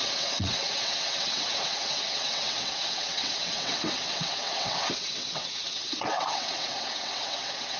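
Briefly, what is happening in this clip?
Electric pressure cooker venting steam through its pressure-release valve: a steady hiss that slowly fades as the pressure drops. A few light clicks and knocks come through now and then.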